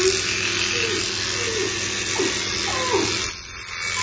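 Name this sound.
hair clippers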